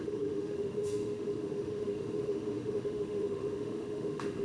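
A steady low electrical hum, like a running kitchen appliance, with a sharp clink of a metal spoon against a glass baking dish of mashed potato right at the start and another near the end.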